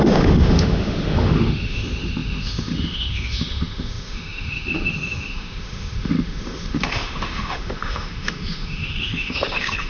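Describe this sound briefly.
Kayak paddle strokes swishing and splashing through river water at intervals, with birds singing in the trees: repeated short high chirps and a few brief trills.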